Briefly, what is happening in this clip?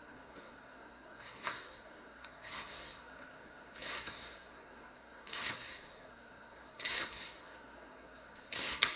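Kitchen knife slicing an onion on a wooden cutting board.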